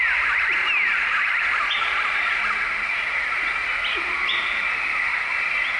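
Chorus of wild birds calling: many short, overlapping downward-sliding whistles over a steady high-pitched drone, busiest in the first two seconds.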